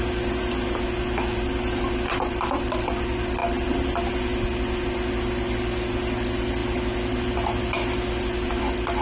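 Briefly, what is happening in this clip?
A metal spoon clinking and scraping against a metal bowl and cake tin as thick dhokla batter is poured out and spread, in scattered clusters over a steady low hum.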